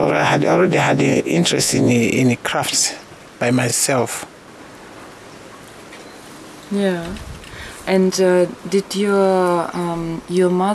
Harmony, Choma, Zambia - My Mum inspired me...
Esnart Mweemba is an artist and craftswomen, researcher and trainer from Choma Zambia and belongs to the BaTonga. We made these recordings in Esnart’s studio on her farm in Harmony (between Choma and Monze). So we had plenty of material and inspiration around us to go into detail in our conversation; and we did. Esnart shares her knowledge and experience with us, especially about traditional beadwork. She did extensive research in this field, which she gathered in interviews with elders... here she tells how she learnt her art from her mum who was blind...
14 November, 10:20